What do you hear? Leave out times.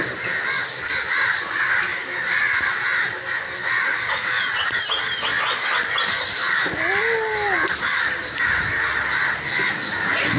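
A large flock of crows cawing all together, a dense unbroken chorus of overlapping caws.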